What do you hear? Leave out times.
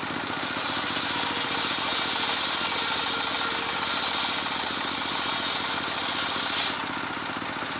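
Homemade engine-driven circular sawbench running steadily, its blade cutting medang timber. A harsher, higher sawing sound comes in several times as the blade bites the wood.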